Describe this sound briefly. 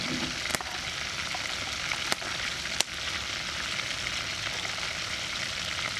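Chicken pieces deep-frying in a wok of hot oil, a steady sizzle.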